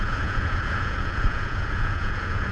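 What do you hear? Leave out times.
Steady wind rush and low road rumble on the microphone of a camera moving along a road, with no change in pace.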